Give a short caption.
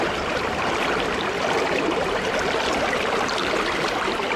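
Flowing water running steadily.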